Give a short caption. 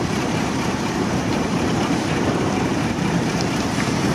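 Heavy crane trucks' diesel engines running steadily.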